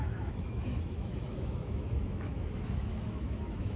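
Street noise from a road jammed with slow-moving and idling cars: a steady low rumble, with faint voices from people on the pavement.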